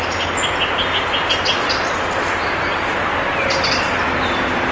Houlgate, France - Birds Houlgate
Birds in a little forest in front of the beach, Houlgate, Normandy, France, Zoom H6